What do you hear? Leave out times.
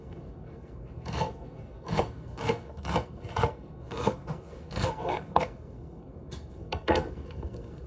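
Kitchen knife chopping celery on a wooden cutting board.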